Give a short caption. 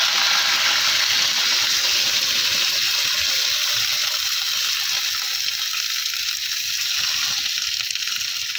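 Wine sizzling and hissing as it hits a hot frying pan of potatoes, peppers and onions over a wood fire, the liquid boiling off as steam.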